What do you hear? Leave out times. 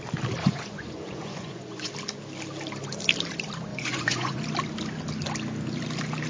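Water sloshing and trickling in a plastic basin as grain is washed by hand, with scattered small splashes and clicks as wet grain is scooped into a bucket.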